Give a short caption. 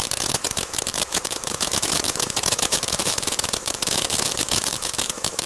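World Class Hive Mind fountain firework.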